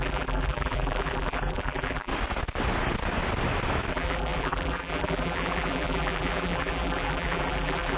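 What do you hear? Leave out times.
Static from an analog FPV video receiver's audio channel.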